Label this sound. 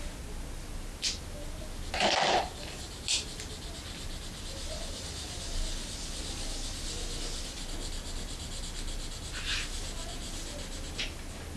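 marker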